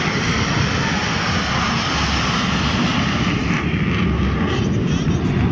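Surya Kiran team's BAE Hawk jet trainers flying over in formation, their turbofan engines making a loud, steady jet roar.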